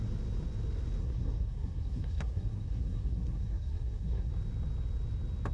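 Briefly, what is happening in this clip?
Cabin noise of a Cessna 310Q rolling out on a wet runway after landing: its twin piston engines at low power give a steady low rumble.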